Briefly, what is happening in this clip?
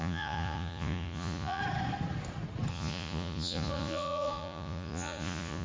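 Basketball game play in a large, echoing indoor hall: a basketball bouncing on the hardwood court, with players calling out.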